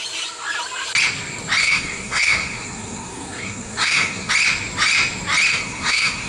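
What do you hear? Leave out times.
Amazon parrot squawking.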